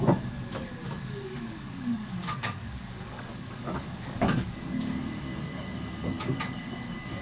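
Siemens Avenio low-floor tram's electric drive whining down in pitch as the tram slows to a stop, over a low running rumble, with several short knocks a second or two apart.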